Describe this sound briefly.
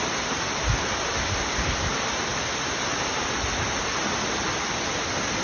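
Waterfall crashing into its plunge pool.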